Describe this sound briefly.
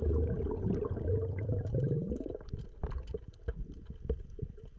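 Muffled underwater sound picked up by a submerged camera: water movement and bubbling gurgles over a low rumble, with a few low sliding tones.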